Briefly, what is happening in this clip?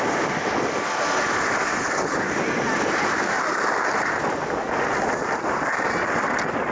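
Wind rushing over the microphone of a body-worn action camera on a skier coming downhill, mixed with the hiss of skis sliding over packed, groomed snow; a steady rush that swells and fades a little.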